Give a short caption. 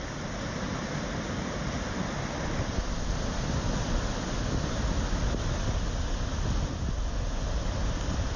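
Brown floodwater pouring over a spillway and churning in a whirlpool below.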